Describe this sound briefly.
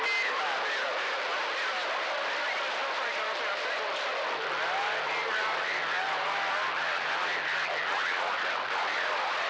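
CB radio receiver on channel 28 picking up distant skip stations: loud static with garbled, overlapping voices.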